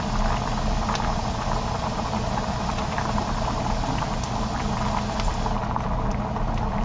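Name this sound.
boiling sauce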